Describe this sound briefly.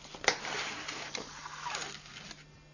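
Things being handled and shifted about on a table.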